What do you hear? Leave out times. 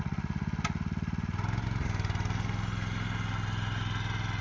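Engine of a walk-behind mini power tiller running steadily while tilling.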